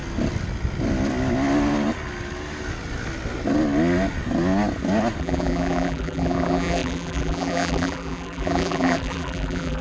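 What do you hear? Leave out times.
Dirt bike engine being ridden hard on and off the throttle.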